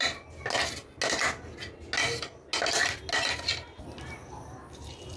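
Steel spoon scraping and clinking inside a stainless-steel mixer-grinder jar while scooping out ground chutney: a quick series of about eight sharp metallic scrapes that stops about three and a half seconds in.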